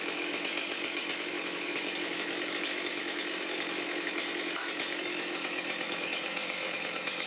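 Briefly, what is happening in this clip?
Stihl 039 chainsaw's 64cc two-stroke engine running steadily at an even speed, not cutting.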